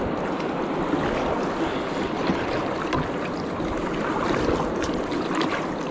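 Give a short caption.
Flowing river water washing steadily around a kayak's hull.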